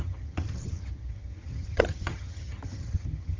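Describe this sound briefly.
A few soft, sparse knocks and rustles of things being handled and packed into a suitcase.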